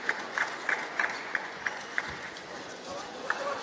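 Spectators in a sports hall between points: a steady crowd murmur with sharp claps, about four a second, that thin out and stop after the first couple of seconds.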